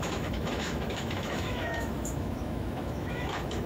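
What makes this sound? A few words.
cat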